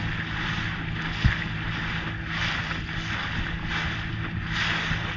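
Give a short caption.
Small boat running on the sea.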